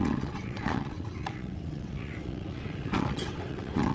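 Small 26 cc two-stroke grass trimmer engine being pull-started cold, its primer pumped and choke closed, with a few sharp clacks from the recoil starter over a low mechanical noise.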